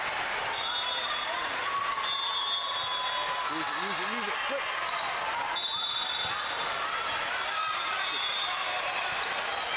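Busy indoor volleyball hall ambience: the ball being struck and landing, sneakers squeaking on the sport-court floor in short high chirps, and a steady mix of voices from players and spectators.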